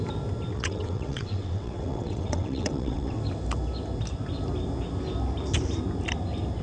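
Birds chirping in short, sharp notes over close eating sounds: a man chewing and working rice and fish curry by hand on a steel plate.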